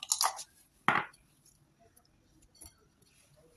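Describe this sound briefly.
A metal spoon scraping and clinking against a small glass jar of mustard.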